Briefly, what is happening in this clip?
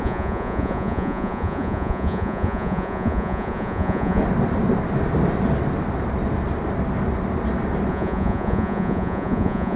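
Steady running noise inside a moving suburban electric train carriage: wheels rumbling on the rails.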